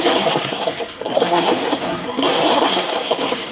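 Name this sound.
plastic bag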